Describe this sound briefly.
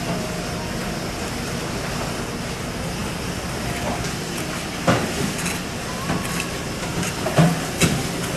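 Knife filleting a mahi mahi on a wooden cutting board: a few short sharp knocks and scrapes of the blade against the board, over a steady background hum.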